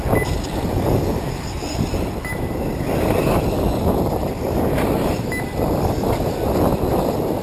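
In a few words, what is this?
wind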